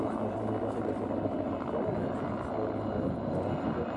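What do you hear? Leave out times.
A formation of four helicopters flying over, the steady noise of their rotors and engines.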